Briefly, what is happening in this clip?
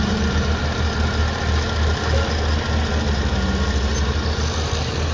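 Heavy construction machinery's diesel engines running steadily.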